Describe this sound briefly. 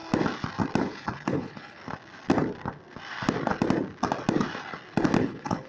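Fireworks going off: a rapid, irregular run of sharp pops and bangs over a steady hiss and crackle as shells with sparkling tails shoot up and burst.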